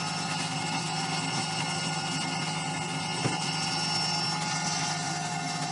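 The spindle of a 3040 desktop CNC router runs at about 10,000 RPM while a 3 mm slot end mill cuts 4 mm aluminium plate at a slow feed. The sound is a steady whine made of many held tones.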